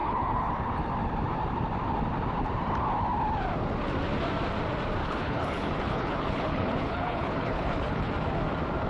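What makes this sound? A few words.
wind noise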